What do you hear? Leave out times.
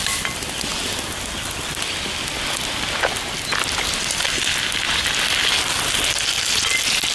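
Diced vegetables frying in hot oil in a cast-iron pot, stirred with a wooden spoon.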